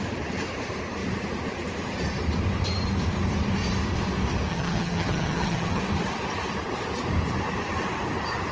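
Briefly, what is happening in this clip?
Freight train cars rolling past: a steady rumble and clatter of steel wheels on the rails.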